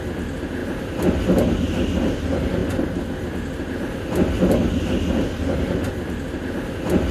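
Arlanda Express electric train running, heard from inside a carriage: a steady low rumble with faint clicks here and there.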